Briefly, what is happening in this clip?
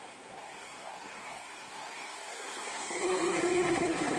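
A level-crossing warning bell dings rapidly and steadily while a Meitetsu 1800-series two-car electric train runs past.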